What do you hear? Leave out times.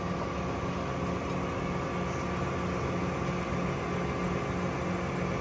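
John Deere 7R 310 tractor's diesel engine idling steadily, a constant low drone with a steady hum.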